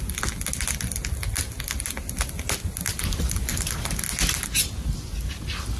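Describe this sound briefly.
Wood campfire crackling and popping up close, with a low rumble underneath.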